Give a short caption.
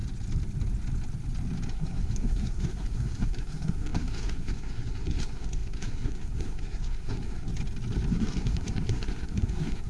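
A motor vehicle running, with a loud, continuous low rumble.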